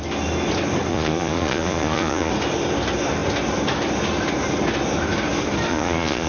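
MDT 20K double-track soap wrapping machine running: a steady, busy mechanical clatter with faint, regularly repeating clicks.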